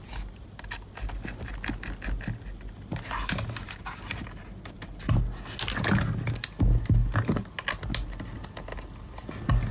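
Small clicks and scrapes of a metal-cased Sony WM-EX900 cassette Walkman being handled: a small screwdriver working at a case screw, then the player picked up, turned over in the hand and put down, with a few sharper knocks.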